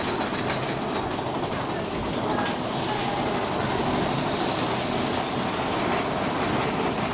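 Mine-train roller coaster cars rattling along the track with a steady, loud clickety-clack, heard from a rider's seat on board.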